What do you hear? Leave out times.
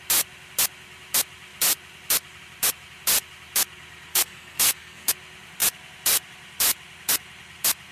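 Service truck's engine idling steadily.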